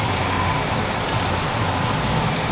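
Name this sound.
ratchet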